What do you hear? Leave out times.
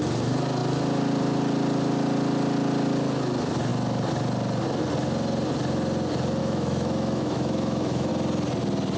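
A riding mower's 1997 Briggs & Stratton 12.5 hp flathead engine running steadily.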